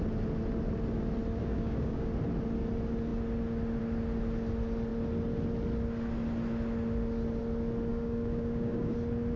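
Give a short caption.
Motorcycle engine running at highway speed under a heavy low wind rush, its note rising slowly and steadily as the bike gains speed.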